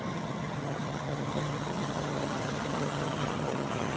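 Mack semi-truck tractor driving, its diesel engine running steadily with a low hum under broad road noise.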